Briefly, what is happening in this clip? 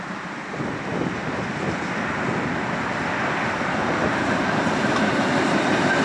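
Steam-hauled train of passenger coaches passing on the tracks.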